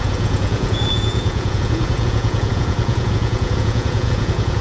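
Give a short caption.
Royal Enfield Classic's single-cylinder engine idling steadily with a deep low beat.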